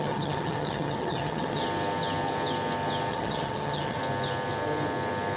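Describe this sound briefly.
Rasam boiling vigorously in a steel pot on a gas stove.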